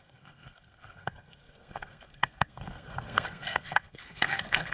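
A hooked trout being landed at the creek bank: irregular knocks and splashing, getting busier about three and a half seconds in as the fish thrashes into the landing net.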